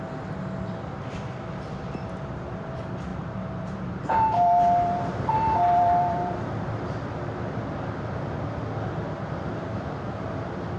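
MTR Island Line M-Train running, with a steady rumble and a faint motor whine. About four and a half seconds in, a two-note chime sounds twice over the train's speakers, the second note lower than the first each time.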